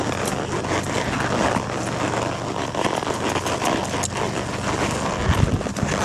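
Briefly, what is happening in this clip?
Horse being ridden along a trail: irregular hoof and tack clicks over a steady low hum.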